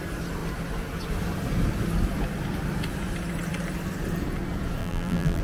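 Street ambience led by the steady low hum of a motor vehicle engine running, with no break in the sound.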